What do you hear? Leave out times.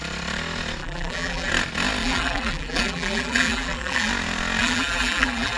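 Off-road motorcycle engine being ridden over a rough, muddy trail, its revs rising and falling with the throttle, with the bike rattling over bumps.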